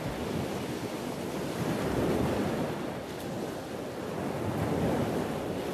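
Rushing sound of ocean surf that swells and ebbs, rising twice about two and a half seconds apart.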